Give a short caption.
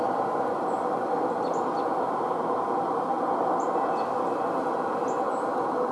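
Steady receiver hiss of 20-meter band noise from the MFJ-9420 SSB transceiver's speaker, thin and muffled-sounding, with no station coming back after a CQ call. A few faint bird chirps sound over it.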